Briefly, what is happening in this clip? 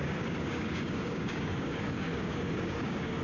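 Freight train of tank wagons rolling past at close range: a loud, steady rumble and clatter of wheels on rails.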